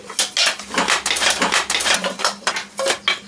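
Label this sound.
wooden spoons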